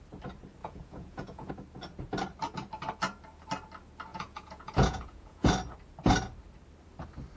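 Irregular small clicks and rattles of tools on metal fittings as the mounting of a camper van's drop-down cab bed is taken apart. A little over four seconds in come three loud knocks, about two-thirds of a second apart.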